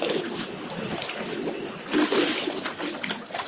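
Water splashing and slapping against the boat's hull, with louder rushes about two seconds in and again near the end.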